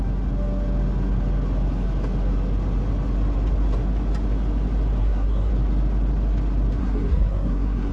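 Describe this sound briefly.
Engine and road noise of a moving vehicle heard from inside its cabin: a steady low drone, with the engine's hum shifting in pitch now and then.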